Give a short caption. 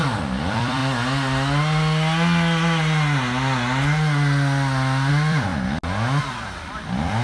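Chainsaw running at high revs through wood, its pitch sagging and recovering under load.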